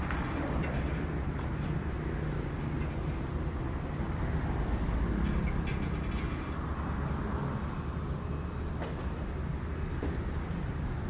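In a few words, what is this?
road traffic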